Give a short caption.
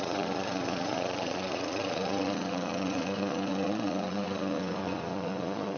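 Radio-controlled lawn mower's small engine running steadily under load as it cuts grass.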